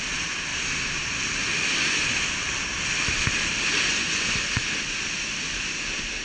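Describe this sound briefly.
Never Summer Proto HDX snowboard sliding and carving down packed, groomed snow: a steady hiss of the base and edges, with wind rumbling on the microphone.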